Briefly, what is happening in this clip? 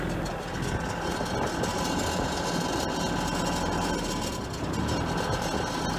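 Kioti compact tractor's diesel engine idling steadily.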